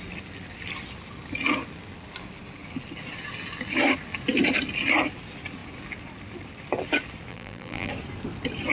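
A spatula stirring and scraping chicken leg pieces in thick masala in a wide clay pan. Short scrapes and knocks come every second or two, with a cluster about three and a half to four and a half seconds in, over a faint hiss.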